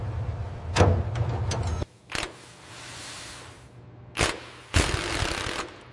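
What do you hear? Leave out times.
Assembly-line sounds.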